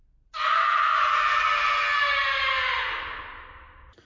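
A long scream, starting suddenly about half a second in, sliding slowly down in pitch and fading away over about three seconds.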